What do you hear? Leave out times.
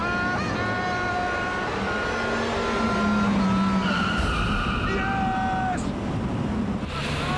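Renaultsport Twingo 133's 1.6-litre four-cylinder engine running hard in a tunnel, over a steady rush of water spray and tyre noise.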